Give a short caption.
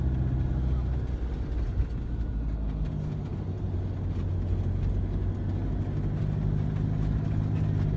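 Van engine and tyre noise heard from inside the cab on a single-track road. The engine note rises and falls with throttle and gear changes.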